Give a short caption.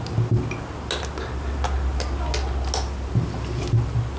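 Scattered light clicks and taps, about ten at uneven spacing, of almonds being picked from a small ceramic dish and set onto a pan of fatta by a gloved hand.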